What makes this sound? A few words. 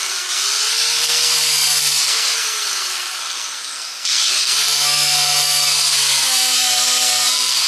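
power tool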